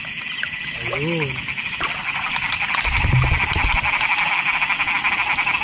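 A night chorus of many frogs calling together, a dense fast pulsing that grows louder over the few seconds.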